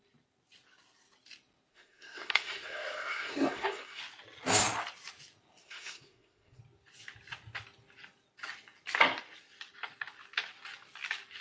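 Objects being handled and set down on a table in a small room: scattered clicks, knocks and rustling, with a sharp knock about four and a half seconds in and another near nine and a half. A faint steady hum joins about five and a half seconds in.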